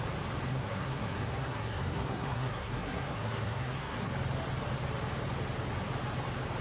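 Swollen, muddy creek in flood rushing over a low rapid: a steady, unbroken rush of churning water with a deep low rumble beneath it.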